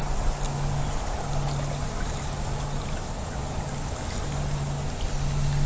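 Wind buffeting the microphone: a low rumble that swells and dips in gusts.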